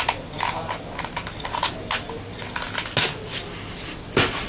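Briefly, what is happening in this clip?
Rubik's Cube being turned by hand: uneven runs of quick plastic clicking and clacking as the layers rotate.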